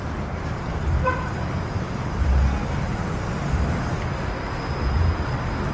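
Diesel light-rail railcar approaching at low speed: a steady low rumble of engine and wheels. A brief high tone sounds about a second in.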